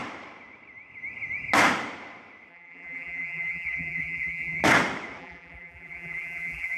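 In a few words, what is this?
gunshots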